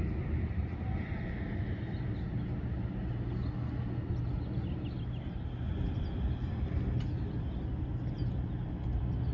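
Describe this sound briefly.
Aerial ladder fire truck's diesel engine running steadily.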